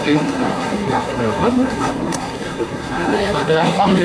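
Indistinct chatter of several people talking at once in a room, with a nearer voice growing louder near the end.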